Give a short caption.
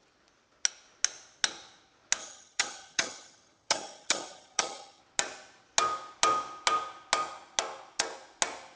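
Ball-pein hammer tapping a bearing onto the front hub spindle of a John Deere 4WD tractor.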